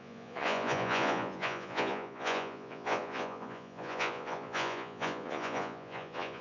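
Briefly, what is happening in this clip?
Long-reach excavator working.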